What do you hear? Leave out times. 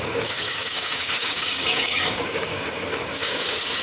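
The bull-race rig's wooden beam and spoked wheel grinding and creaking around the central pivot as a yoked pair of bulls circles the track.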